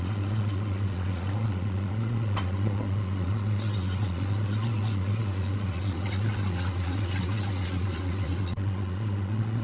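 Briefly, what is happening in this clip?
Wire whisk stirring and clinking against a stainless steel pot as milk is poured into a roux for béchamel sauce.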